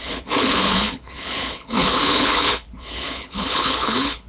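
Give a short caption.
Carbonara buldak instant stir-fried noodles being slurped from a small cup, in a run of about five loud, airy slurps.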